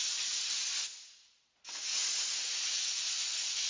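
Compressed-air blow gun blasting air into the end of a hydraulic cylinder with a loud, steady hiss, blowing out the brake cleaner it was just flushed with. The first blast trails off about a second in, and a second starts abruptly about one and a half seconds in.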